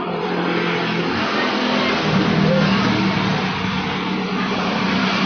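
A motor vehicle's engine running with a steady hum, louder from about two seconds in.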